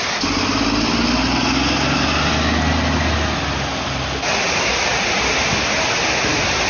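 A bus's engine idling close by, a low steady rumble, for about four seconds, then giving way suddenly to a steady even hiss of outdoor noise.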